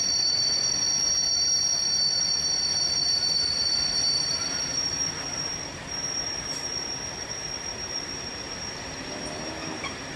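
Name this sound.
train wheels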